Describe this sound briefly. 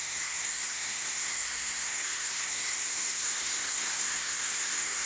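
Water gushing from a pipe outlet and splashing into water pooled across the floor, as the floor is being flooded for a leak test.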